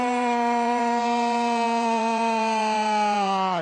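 A football commentator's long drawn-out "gol" shout, one unbroken call held at a steady high pitch that sags slightly and drops off just before the end. It is the stretched goal call announcing a goal just scored.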